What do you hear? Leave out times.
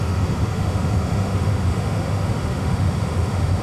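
Airbus A320 autopilot-disconnect aural warning.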